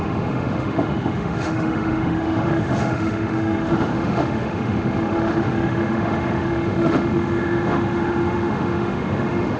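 A passenger train carriage at speed, heard from inside: a steady rumble of the wheels on the rails with a constant droning tone, and now and then a brief sharp click from the track.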